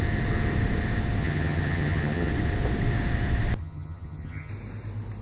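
Steady, loud hiss of background noise with faint steady whine tones in it. About three and a half seconds in it cuts off abruptly, leaving a much quieter low hum.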